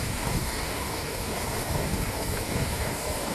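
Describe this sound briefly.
Running water of a small mountain brook with irregular splashing as water is scooped onto a face.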